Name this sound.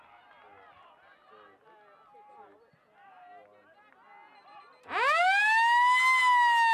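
siren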